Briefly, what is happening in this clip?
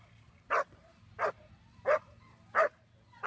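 German Shepherd puppy barking at a bitework helper.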